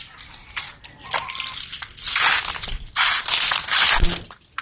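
Dry straw crackling and rustling as someone shifts about on it, with a sharp click about four seconds in.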